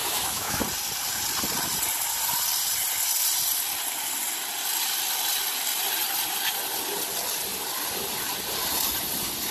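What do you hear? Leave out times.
Water from a garden hose spraying against a car's side panels and windows, a steady hiss as the soap is rinsed off.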